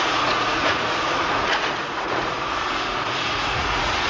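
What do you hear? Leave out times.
Poclain tracked hydraulic excavator's engine running steadily among demolition rubble, with a few sharp knocks of debris.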